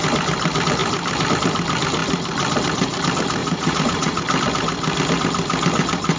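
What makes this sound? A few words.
sewing machine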